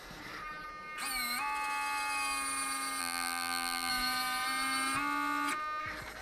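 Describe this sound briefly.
Servo-driven retractable main landing gear of a large RC Airbus A350 model retracting.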